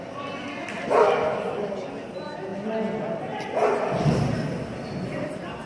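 A dog barking, a few sharp barks with the loudest about half a second in and again about three and a half seconds in, over faint background voices.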